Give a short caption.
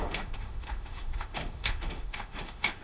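Shop engine hoist being worked by hand to lift an engine on its chain.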